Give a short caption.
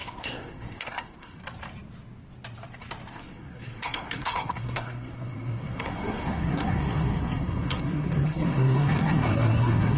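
Light metallic clicks and clinks from small steel kick-starter parts (pinion gear, spring, shaft) handled and seated by hand in a scooter's CVT cover. They come in two busy spells, with quieter gaps between.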